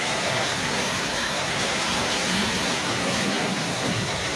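Heavy rain falling steadily in a windstorm, an even, unbroken rush of noise.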